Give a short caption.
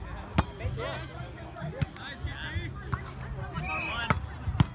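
Pickup volleyball rally.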